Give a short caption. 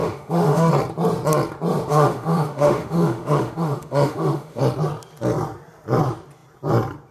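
Lion roaring in a long bout: several long, loud roars.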